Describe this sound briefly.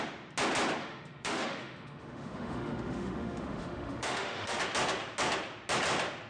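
Gunshots in a reverberant indoor range.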